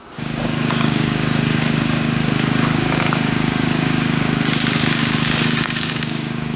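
A steady low mechanical drone, like a motor running. About four and a half seconds in comes a rapid rattling burst lasting just over a second that stops abruptly, fitting an airsoft electric gun firing full-auto.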